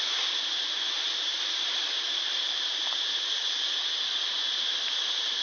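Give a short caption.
Steady hiss with a constant high-pitched whine, unchanging in level, and no meowing.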